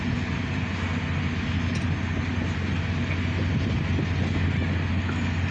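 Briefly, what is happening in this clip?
Sandstorm wind rushing steadily over the microphone, over a constant low mechanical hum, with a few light clicks.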